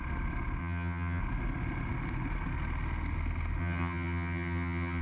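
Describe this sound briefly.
Cruiser motorcycle riding at road speed: the engine runs steadily under heavy wind rush on the bike-mounted microphone.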